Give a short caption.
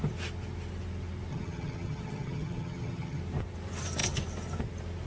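Car engine idling, heard from inside the cabin as a steady low hum, with the windshield wipers swishing across the wet glass now and then.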